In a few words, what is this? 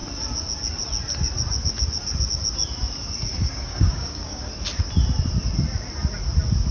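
insects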